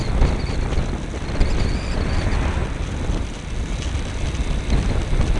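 Wind buffeting the microphone of a camera on a bicycle riding a road: an uneven low rumble.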